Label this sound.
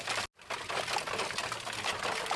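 clatter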